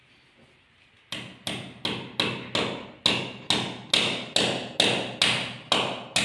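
Hammer driving nails through the clips that hold a WPC wall panel to the wall. A steady run of about sixteen sharp, slightly ringing taps, two to three a second, starts about one and a half seconds in.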